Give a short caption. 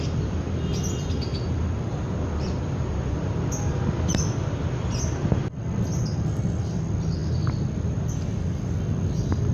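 Small birds chirping and tweeting in short, scattered calls over the steady, unbroken high trill of insects, with a steady low rumble underneath.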